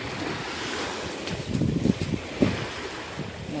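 A dog digging with its front paws in wet sand, a few short scrapes and slaps about halfway through, over small waves lapping at the shore and wind on the microphone.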